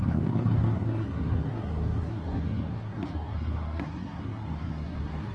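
A steady low motor drone, loudest at the start and slowly fading away.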